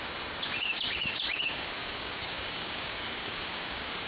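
Steady rolling hiss of a bicycle riding along a paved trail, with a songbird singing one short phrase of quick, sweeping high notes about a second in.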